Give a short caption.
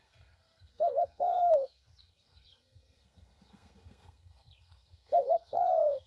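A spotted dove cooing.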